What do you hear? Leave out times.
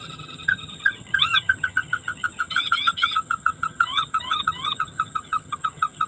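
Ruddy-breasted crake calling.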